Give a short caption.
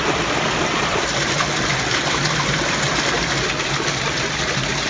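Mountain valley stream rushing steadily, an even, unbroken hiss of water.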